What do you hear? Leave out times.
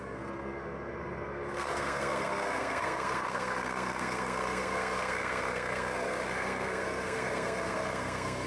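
Large Model 1890 woodchipper of about 200 hp, its engine running steadily at working speed while it chews branches and foliage fed into the infeed chute.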